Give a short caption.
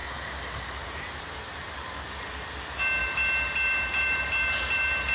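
Canadian Pacific GE AC4400CW diesel locomotives rumbling slowly past at close range, louder as they draw near.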